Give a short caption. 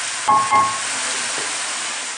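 Lamb, onions and tomatoes sizzling in a stainless-steel pot.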